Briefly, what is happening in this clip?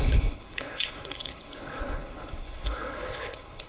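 Small clicks and scrapes of shower-valve cartridge parts being handled and worked together by hand and with a tool.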